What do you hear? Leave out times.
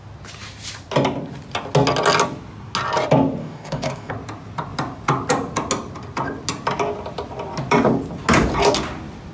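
Knocks and rattles of a key working the trunk lock of a 1969 Dodge Super Bee.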